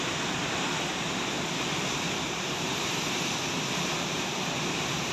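Floodwater pouring through a reservoir dam's open spillway gates and churning below them: a loud, steady rush of water.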